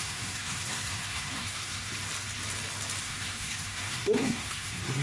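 Steady hiss of food sizzling and broth simmering on a tabletop hotpot-and-grill cooker, with one brief sharp sound about three and a half seconds in.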